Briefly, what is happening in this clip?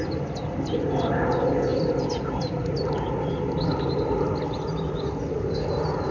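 Birdsong, many short high falling chirps repeated throughout, over a steady low rushing noise and water stirring as a carp is released from a wet sling in the lake margin.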